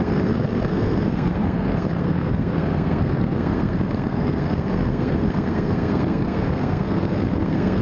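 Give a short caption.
Bashan Storm 250 cc motorcycle cruising at steady speed in one gear, its engine hum mixed with heavy wind rush on the microphone.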